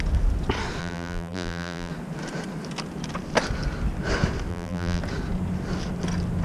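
BMX bike rolling on asphalt: tyre rumble and wind on the microphone. The wind eases about a second in, and a few sharp clicks from the bike cut through.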